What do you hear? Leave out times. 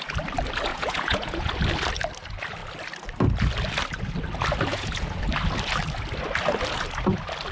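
Lake water lapping and splashing against a kayak close to the microphone as it moves along.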